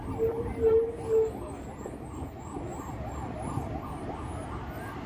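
An emergency-vehicle siren warbling fast, about four rises and falls a second, over the low rumble of a moving bus. Near the start, three short horn beeps sound over it.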